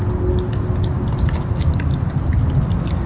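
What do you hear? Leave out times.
Gray fox chewing food: a run of small, irregular crunching clicks over a steady low rumble.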